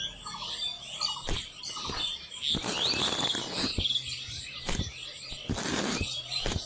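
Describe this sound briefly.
Irregular sharp knocks and brief rustles as green stalks are lifted out of a small model trolley and dropped onto the ground.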